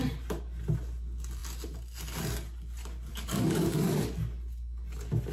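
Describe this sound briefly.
A cardboard shipping box being torn open by hand: small scrapes and taps on the cardboard.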